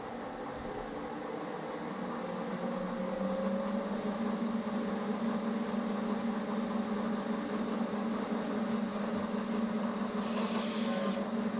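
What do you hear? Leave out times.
Bridgeport milling machine's spindle running with a steady hum and a thin high whine while an 8 mm reamer is fed into the drilled bolt holes of a cylinder-cover casting.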